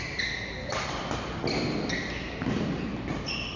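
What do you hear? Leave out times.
A fast badminton doubles rally.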